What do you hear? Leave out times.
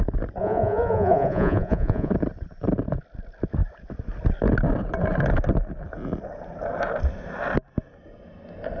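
Muffled underwater sound of scuba divers' exhaled bubbles and water churning around the camera.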